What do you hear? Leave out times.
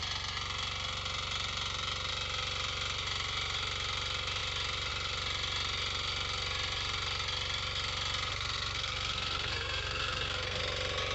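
KisanKraft 350D walk-behind power tiller's engine running steadily under load as its tines and ridger work the soil, earthing up sugarcane rows.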